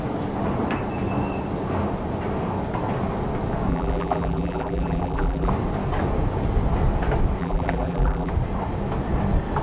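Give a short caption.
Metro station escalator running: a steady mechanical rumble and hum with scattered light clicks and a few brief high squeaks.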